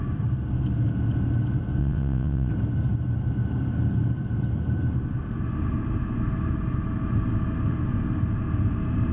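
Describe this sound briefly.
John Deere T560i combine harvester running while harvesting wheat.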